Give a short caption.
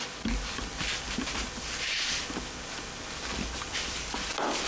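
Kittens playing with a sheet of paper: scattered short rustles and crinkles of the paper as they bat at it, with a few light knocks.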